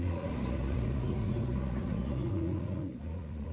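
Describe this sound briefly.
JCB backhoe loader's diesel engine working under load, its pitch rising and falling again and again as the loader bucket lifts and dumps soil.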